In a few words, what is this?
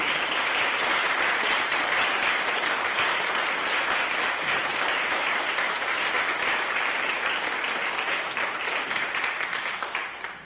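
applause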